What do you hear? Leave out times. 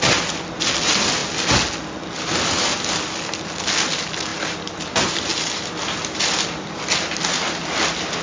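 Clear plastic garment bags rustling and crinkling as bagged clothes are sorted through and picked up, with irregular sharper crinkles, over a faint steady hum.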